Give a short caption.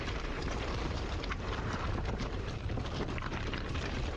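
Mountain bike rolling down a loose, rocky trail, its tyres crunching and clattering over stones in a dense run of clicks. Over this there is a constant low rumble of wind on the microphone and rattling vibration.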